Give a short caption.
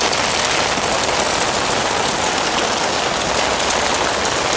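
Steady rain falling, with scattered drops tapping close by.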